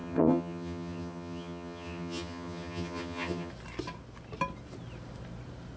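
A glass mixing bowl knocks once, sharply, on a wooden tabletop about half a second in, with a short ring. A few light taps and clicks of kitchen handling follow. Faint birds chirp in the background.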